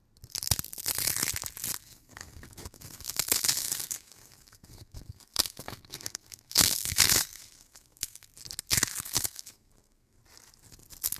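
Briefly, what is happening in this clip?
Thin, dry, crispy soap slices snapped and crumbled by hand.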